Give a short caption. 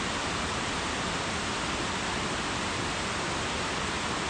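Water pouring over a dam's overflow weir and cascading down over rocks: a steady, unbroken rush of white water.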